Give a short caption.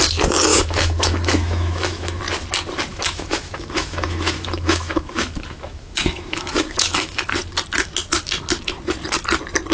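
Close-miked chewing with crisp crunching of a fresh lettuce and vegetable wrap, full of small wet mouth clicks.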